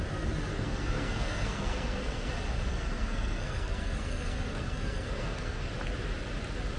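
Steady street traffic noise: the low rumble and hiss of city traffic, with no single event standing out.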